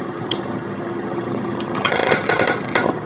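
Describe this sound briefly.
Handling clatter as a dropped item is picked up off the floor.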